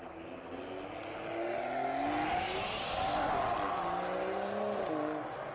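A BMW 3 Series sedan pulls away and accelerates hard. Its engine revs climb and are loudest about two to three seconds in, then drop at a gear change and climb again, falling once more near the end.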